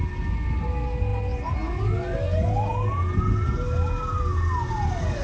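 Several emergency-vehicle sirens wailing, their pitch sweeping up and down in long slow arcs and overlapping, with short repeated steady tones among them. A heavy low rumble runs underneath.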